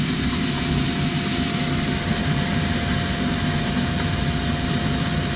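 A steady mechanical hum with a faint, steady high whine running through it.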